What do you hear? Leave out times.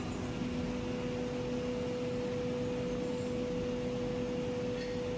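Kronce 18-cavity PET preform injection moulding machine running.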